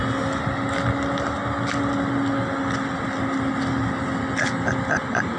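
A steady low mechanical hum, with a quick run of about seven short clicks, roughly four a second, in the last second and a half.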